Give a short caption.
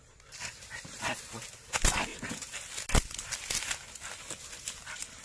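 Dry twigs and grass being handled and laid over a banana leaf: irregular rustling, crackling and small snaps.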